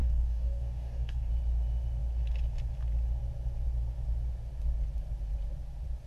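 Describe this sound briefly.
Low, steady rumble of an off-road 4x4's engine and drivetrain heard from inside the cab as it drives along a trail.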